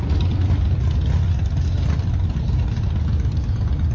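Motorcycle engines idling, a steady low sound.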